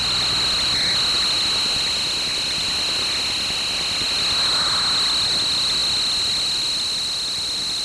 Aukštupėnai, Lithuania, screen EMF
Electromagnetic fields of information screen. Captured with SOMA Ether